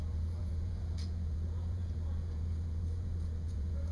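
Steady low hum, with one short, sharp snip about a second in as scissors trim athletic tape on a taped foot, and a couple of faint ticks near the end.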